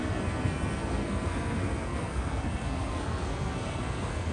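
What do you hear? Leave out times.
Steady road traffic noise from a busy highway, a continuous rumble of passing cars and trucks.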